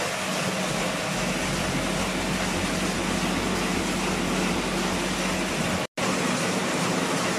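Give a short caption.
Heidelberg MO-S offset printing press running steadily, its rollers and sheet-handling mechanism making an even, continuous mechanical clatter.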